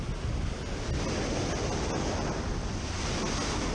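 Ocean surf breaking and washing in below, with wind rumbling on the microphone; the wash swells about a second in and again, louder, near the end.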